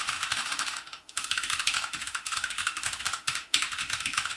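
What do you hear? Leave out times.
Fast typing on a Sharkoon Skiller SGK30 full-size mechanical keyboard with Huano red linear switches (45 g): a dense stream of key clacks broken by a few short pauses. The larger keys with stabilizers sound rattly and not especially high-quality.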